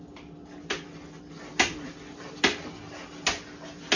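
Regular sharp knocks of kitchen work, a little under one a second, each ringing briefly, over a faint steady hum.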